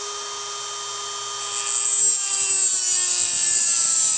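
Dremel rotary tool with a cut-off wheel, whining at speed, then grinding into the metal head of a tamper-proof carburetor bowl screw about two seconds in. A loud high hiss starts and the motor's pitch sags under the load. It is cutting a slot so the screw can be turned with a flathead screwdriver.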